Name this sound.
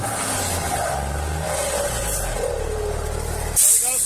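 truck engine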